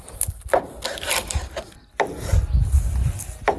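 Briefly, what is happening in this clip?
Knife slicing a boiled sausage on a wooden cutting board.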